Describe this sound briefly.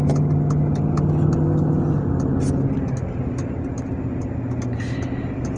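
Car engine and road noise heard from inside the moving car's cabin.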